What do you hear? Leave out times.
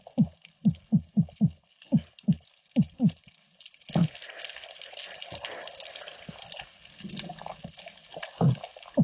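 Underwater sound from a freediving spearfisher's camera.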